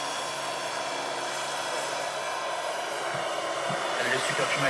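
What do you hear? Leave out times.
Turbine engine and rotor of a large radio-controlled scale AS-332 Super Puma model helicopter in flight: a steady whine over a rushing hiss.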